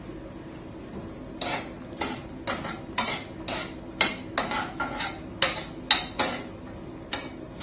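A utensil stirring sautéing tagarninas (Spanish oyster thistle stems) in a frying pan, clacking and scraping against the pan about twice a second from about one and a half seconds in, over a steady low hum.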